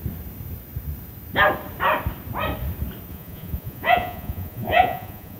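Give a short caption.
Small dog barking at play: sharp barks in quick runs of two to five, with short pauses between the runs.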